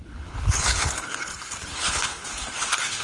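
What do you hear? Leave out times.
Footsteps crunching through dry fallen leaves on a forest trail at a steady walking pace.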